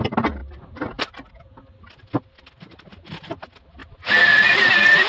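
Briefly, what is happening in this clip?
A few sharp knocks and clanks of metal being handled.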